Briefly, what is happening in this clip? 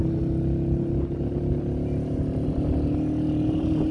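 Motorcycle engine running as the bike is ridden.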